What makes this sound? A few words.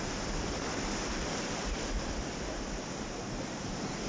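sea waves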